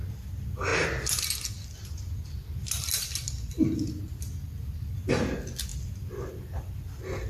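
A few light metallic clinks of climbing gear, carabiners and rope hardware, about a half and two and a half seconds in. Two short vocal sounds falling in pitch come from a person about three and a half and four and a half seconds in.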